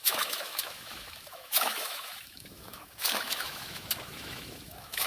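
A long wooden pole slapping and splashing the water surface four times, about one stroke every second and a half, beating the water to drive fish into a net.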